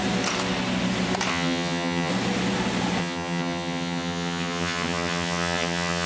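Steady gym background noise, a loud, even hum and hiss like ventilation running, with a couple of faint clicks in the first second and a half.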